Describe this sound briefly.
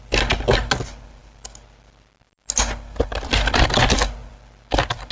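Computer keyboard typing and mouse clicks in short bursts.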